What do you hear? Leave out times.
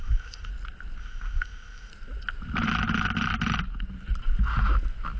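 Underwater noise heard through the water.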